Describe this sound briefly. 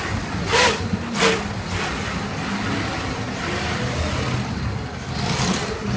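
Radio-controlled drift cars whirring as they slide around a carpet track.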